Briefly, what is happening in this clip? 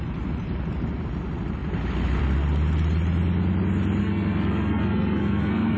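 North American T-6 Texan's Pratt & Whitney R-1340 Wasp radial engine and propeller running at a lower pitch.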